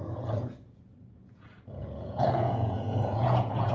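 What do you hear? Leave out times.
Boxer dogs play-growling while tugging on a rope toy, in long growls broken by short pauses.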